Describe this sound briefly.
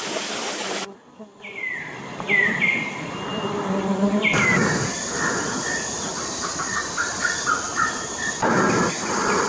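Night rainforest insects trilling in steady high tones, one of them in a fast pulsing trill.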